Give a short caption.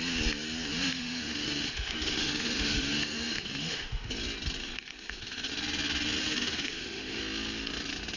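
Dirt bike engine being ridden hard, heard close up from the rider's position, its pitch rising and falling again and again with the throttle.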